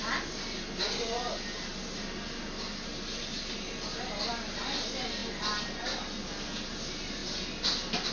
Wayne, Indianapolis, IN, USA - Chinese Restaurant
Binaural recording inside a Chinese restaurant.
16 January 2017